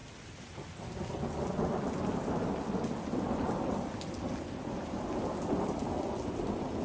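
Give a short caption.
Thunderstorm: steady rain with rolling thunder.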